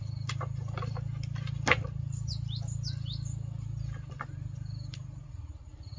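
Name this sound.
wooden poles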